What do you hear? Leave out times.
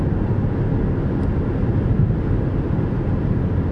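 Steady road and engine noise of a car driving, heard inside the cabin: an even low rumble with a few faint clicks.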